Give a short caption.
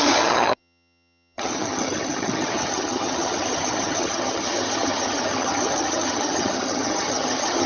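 Heavy diesel semi-truck pulling a loaded trailer approaches slowly, its engine growing louder as it nears.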